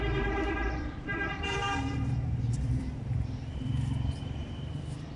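A vehicle horn honking at one steady pitch: a long blast that stops about half a second in, then a shorter one.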